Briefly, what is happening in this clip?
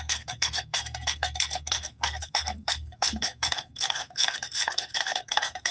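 Fire roll being rolled hard under a wooden board on concrete.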